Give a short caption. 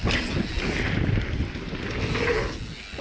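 Mountain bike riding fast down a dirt trail: wind buffeting the bike-mounted microphone, with tyre and chassis rattle over the dirt. A few sharp knocks come as it rides over the dirt jumps.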